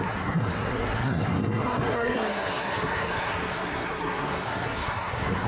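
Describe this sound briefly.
Motor and propeller of a 200% scale Flite Test Cub radio-controlled model plane flying overhead.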